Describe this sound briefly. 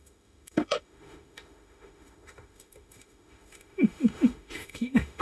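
Two pairs of sharp clicks as a cockatiel knocks against the wooden ladder of its play stand, with faint scratching between.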